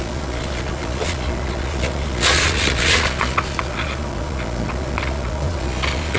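Hands handling unboxing items: a couple of brief rubbing swishes about two and a half and three seconds in, and light clicks and taps, one sharper near the end.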